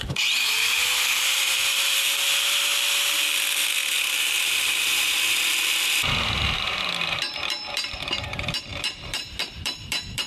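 Angle grinder with a thin wheel grinding through the rusted steel pins of an antique hog splitter's handle, spinning up with a rising whine and then grinding steadily for about six seconds before it shuts off. From about a second after that, rapid sharp metal taps, about three or four a second, as of a hammer on the pins.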